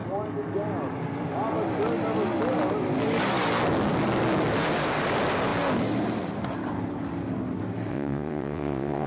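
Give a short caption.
Wingless dirt-track sprint cars racing, engines rising and falling in pitch with the throttle as they slide through the turns.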